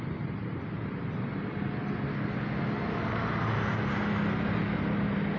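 Street traffic: a steady rumble of passing vehicles' engines and tyres, swelling a little through the middle as a vehicle goes by.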